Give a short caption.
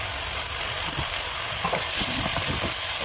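Diced chicken, carrots and potatoes sizzling steadily in a nonstick pan.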